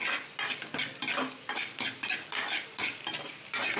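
Spatula scraping and stirring onions, curry leaves and dried red chillies as they fry in oil in a kadai, in quick repeated strokes about three a second over a light sizzle.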